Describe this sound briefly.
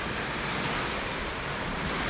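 Sea waves washing onto a sandy beach.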